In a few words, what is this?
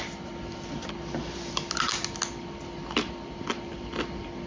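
packaging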